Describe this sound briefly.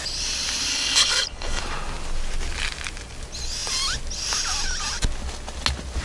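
Nylon tent fabric and clothing rustling as a person crawls into a small tent and onto an inflated sleeping mat.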